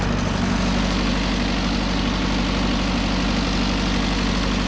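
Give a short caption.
Zetor 7711 tractor's diesel engine idling steadily, warmed up to a stable running temperature.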